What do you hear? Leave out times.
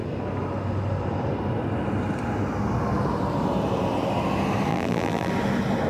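Twin-engine jet airliner climbing overhead after takeoff.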